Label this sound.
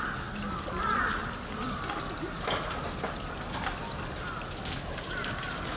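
crow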